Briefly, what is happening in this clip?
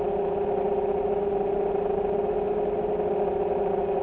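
Small drone's motors and propellers humming steadily at an even pitch.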